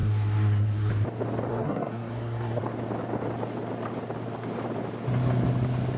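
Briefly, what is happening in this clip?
A rigid inflatable boat's motor running under way, with water and wind rushing past.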